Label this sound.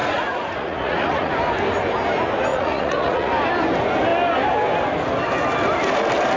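crowd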